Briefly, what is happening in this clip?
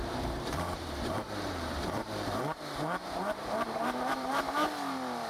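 Porsche 997 Carrera S 3.8-litre flat-six heard at its quad exhaust tips, standing still.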